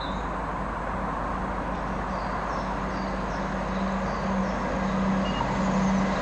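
London Midland Class 170 Turbostar diesel multiple unit approaching, the drone of its underfloor diesel engines and the rumble of the train growing steadily louder as it nears.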